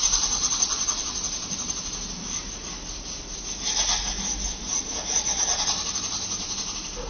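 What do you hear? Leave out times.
Graphite rubbing and scratching on drawing paper as a portrait is drawn and shaded: short pencil strokes.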